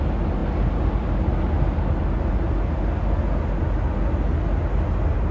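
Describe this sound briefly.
Large ocean-going cargo ship under way, its engine and propeller giving a low, steady rumble as it passes close by.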